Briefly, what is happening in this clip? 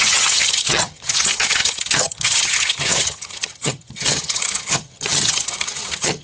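Bingsu bead slime being squeezed and worked by hand: the plastic beads crunch and crackle in irregular spells broken by brief pauses.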